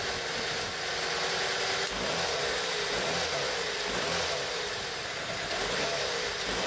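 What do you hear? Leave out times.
Nissan Micra K11's four-cylinder petrol engine running on newly fitted homemade copper-core HT leads.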